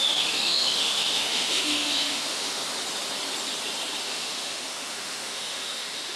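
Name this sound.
birds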